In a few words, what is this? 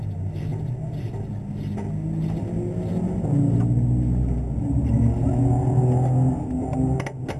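race car engine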